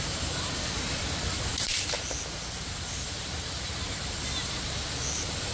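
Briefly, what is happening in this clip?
A .177 G.Smith airgun slug striking at the target line of used clay lamps.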